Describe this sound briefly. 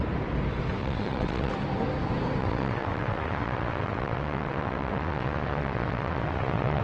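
City street traffic noise: a steady rumble of passing vehicles.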